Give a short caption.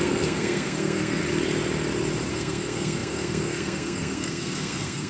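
A distant engine running with a steady low hum that slowly fades away.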